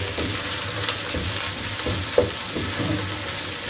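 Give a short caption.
Chopped okra and onions sizzling steadily as they fry in oil in an aluminium pot, while a wooden spatula stirs them and now and then knocks against the pot.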